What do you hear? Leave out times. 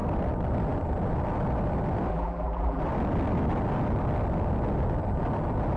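Steady wind rush over the microphone of a small camera riding on a Z-51 Predator RC plane in flight, with the steady hum of the plane's electric motor and propeller underneath.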